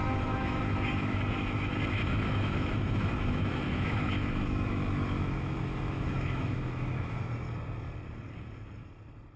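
Quad bike engine running with wind noise on the microphone, fading out gradually to silence.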